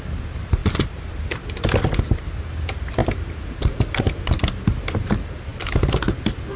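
Typing on a computer keyboard: irregular keystroke clicks in short runs.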